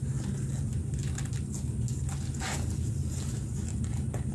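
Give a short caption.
Leather glove lace being handled and pulled through the lacing holes of a baseball glove's web: scattered light rustles and clicks over a steady low hum.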